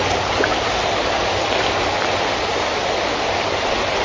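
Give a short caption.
Swift river current rushing steadily past a gravel bank.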